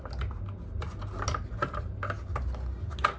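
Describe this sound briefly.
Metal teaspoon stirring coffee in a ceramic mug, clinking against the sides in quick, irregular taps.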